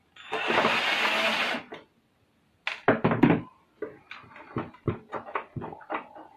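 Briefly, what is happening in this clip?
Parts of a dismantled mini stereo being handled: a string of clacks and knocks from its plastic frame and sheet-metal chassis.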